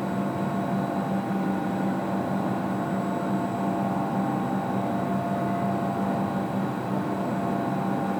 Soundscapes > Urban
Splott - Water Tower Electrical Hum 01 - Splott Beach Costal Path
splott, wales